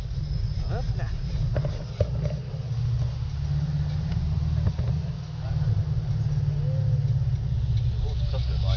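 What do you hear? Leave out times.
Tour bus engine and road rumble heard from inside the passenger cabin, steady and loud, with people talking faintly.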